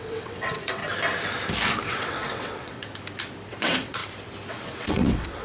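Handling noise of electrical wire being worked with pliers: light clicks and rustling, a sharp snip about four seconds in, and a dull knock about a second later.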